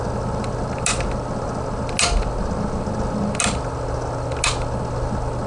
Sound effects > Objects / House appliances
MACHAppl-Blue Snowball Microphone Hair Dryer, Switch, On, Off Nicholas Judy TDC
A hair dryer switching on and off.
Blue-brand, Blue-Snowball, foley, hair-dryer, off, switch